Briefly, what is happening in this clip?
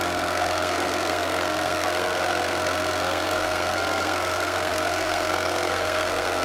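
RPS Hawk 250's single-cylinder four-stroke engine running through a de-catted Honda CRF230 exhaust as the motorcycle cruises at a steady road speed, heard close from the handlebars.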